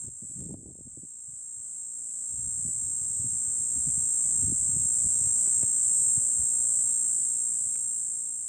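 Cicadas in a tree giving a continuous high, shrill drone that swells to its loudest about halfway through and eases slightly near the end. Faint low rumbling sits underneath.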